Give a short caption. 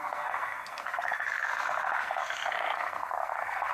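A large chorus of frogs calling from a pond.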